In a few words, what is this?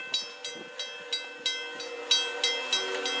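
train horn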